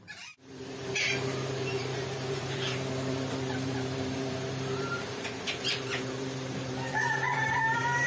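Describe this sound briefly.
Caged parakeets squawking: about five loud, harsh calls in quick succession.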